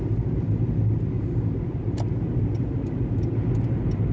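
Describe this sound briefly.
Car engine and tyre rumble heard from inside the cabin.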